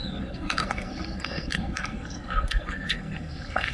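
Chewing a raw green Solanum fruit close to the microphone, with a few sharp crunchy clicks roughly a second apart.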